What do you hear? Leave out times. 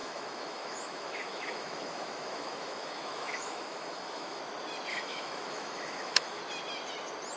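Steady high-pitched chorus of crickets and other insects over a background hiss.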